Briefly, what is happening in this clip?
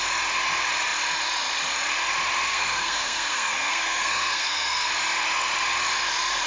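8-inch orbital sander running steadily against body filler: a continuous gritty hiss with a whine that wavers slightly in pitch.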